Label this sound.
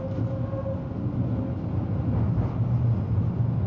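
tram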